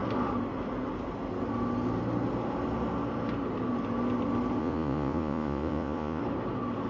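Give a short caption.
Volvo VNL semi truck's diesel engine running steadily as the truck drives slowly through traffic.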